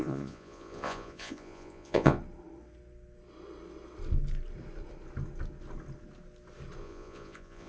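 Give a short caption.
A gloved hand sloshing and feeling around in a stainless-steel sink full of standing water, with irregular splashes, drips and small knocks. The water stands because garbage is sitting on top of the drain and blocking it.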